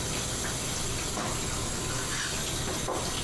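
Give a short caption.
Tap water running in a steady stream onto a whole red sea bream's head and a plastic cutting board, rinsing the fish.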